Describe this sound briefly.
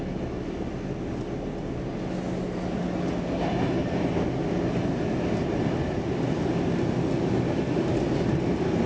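Interior of a Stockholm Metro C15 subway car running through a tunnel: steady rumble and wheel-on-rail noise.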